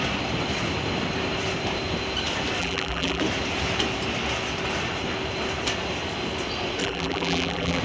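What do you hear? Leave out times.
Diesel-hauled passenger train on the move: steady rumble and wheel clatter over the rails.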